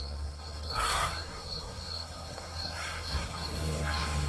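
Crickets chirping in a regular high pulse a few times a second, over a low hum that grows steadily louder, with a low note entering near the end. A short breathy rush about half a second in.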